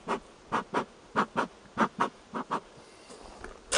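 Bee smoker's bellows pumped, giving short puffs of air in quick pairs, about a dozen over the first three seconds. A single sharp knock near the end.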